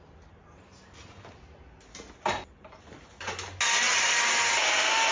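Chainsaw cutting into a block of alligator juniper, starting abruptly about three and a half seconds in and running loud and steady. Before it, a low quiet stretch broken by one sharp click.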